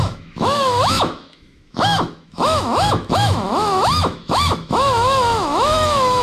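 Pan American Tool Corp 4000 RPM pneumatic air drill drilling out a 1/8-inch rivet from its shop-head side. It runs in a string of short bursts, its whine rising and falling as the trigger is feathered, then makes a longer, steadier run from about four and a half seconds in.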